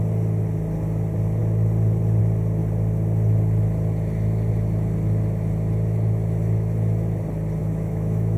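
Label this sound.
motorboat engine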